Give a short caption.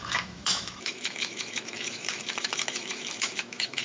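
Metal spoon stirring a thick matcha-latte mixture in a small bowl, the spoon clicking and scraping rapidly and unevenly against the bowl's sides. A few louder clinks stand out.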